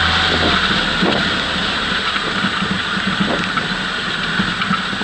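Off-road 4x4's engine running as it drives along a rutted dirt track, with wind noise on the outside-mounted microphone. A low hum drops away about half a second in, and a few light knocks come through.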